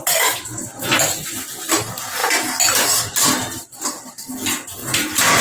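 Steel dishes and a pot clinking and knocking against each other and the steel sink as they are handled, with a short, louder rush of noise near the end.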